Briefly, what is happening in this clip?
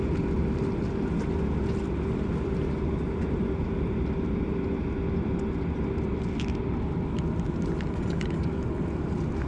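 A steady low mechanical drone with a constant hum running through it.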